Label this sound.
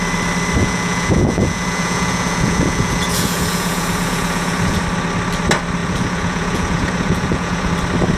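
hydraulic pump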